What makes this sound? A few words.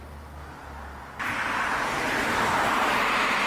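car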